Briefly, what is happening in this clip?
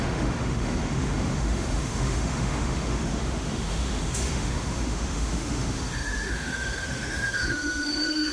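R62A subway train entering the station and running along the platform: a loud, steady rumble of steel wheels on the rails, with a few sharp clicks.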